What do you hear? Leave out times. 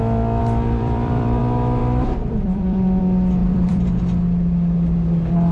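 Renault Clio track car's engine running hard on a circuit.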